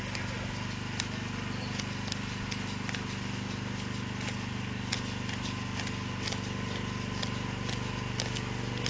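A machine's engine running at a steady speed, with light clicks here and there.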